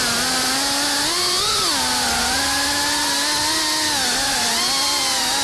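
GEPRC CineLog35 FPV cinewhoop's brushless motors and propellers whining in flight, the pitch rising and falling with the throttle. Near the end the pitch drops sharply as the throttle is cut, then climbs straight back up.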